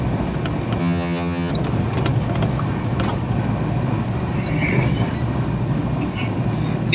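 Steady rumble of a passenger train running at speed, heard from inside the coach, with a few faint clicks and rattles.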